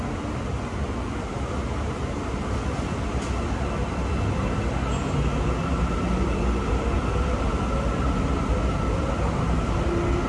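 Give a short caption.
Metro train's steady low rumble while it stands at the platform.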